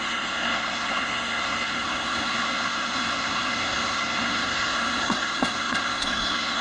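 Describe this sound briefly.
Static hiss from the loudspeaker of a Rycom VLF tube radio receiver, growing steadily louder, with scattered sharp clicks.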